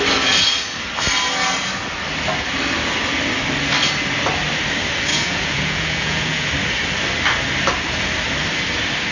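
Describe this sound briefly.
Tractor-driven rotary drum firewood saw running, its blade cutting split logs into short pieces over and over.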